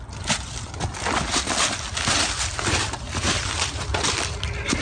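Broom bristles scrubbing along a painted metal railing: a run of rough, scratchy swishing strokes, several a second, with a few sharper scrapes.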